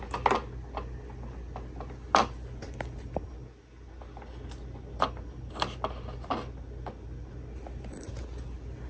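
Light clicks and taps of small plastic toy pieces being handled and set down on a table, scattered at irregular moments, the sharpest about two seconds in, over a faint steady low hum.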